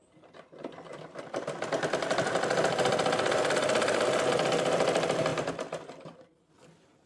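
Domestic sewing machine stitching through cloth in a fast, even clatter. It picks up speed about half a second in, runs steadily, then slows and stops near the end.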